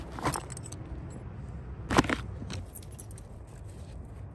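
Gear being handled in a zippered nylon pouch: short rustles and clicks, the loudest about two seconds in.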